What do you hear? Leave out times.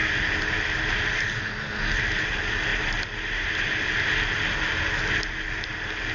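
Steady rushing wind on the microphone and hissing wet-road noise from a vehicle travelling at speed in the rain.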